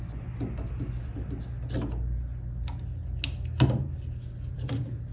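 Scattered light clicks and knocks, the loudest about three and a half seconds in, as a SawStop dado brake cartridge is pushed and seated onto its mounting pins inside the table saw, over a steady low hum.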